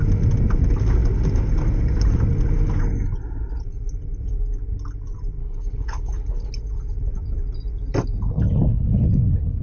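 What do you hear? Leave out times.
Boat's outboard motor running steadily at trolling speed.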